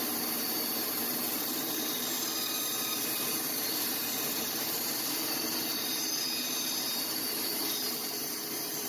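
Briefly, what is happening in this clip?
Horizontal band sawmill running and cutting lengthwise through a log.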